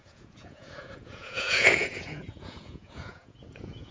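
A climber's hard, noisy breathing with the effort of mantling onto the top of a boulder, swelling to its loudest about two seconds in and then easing.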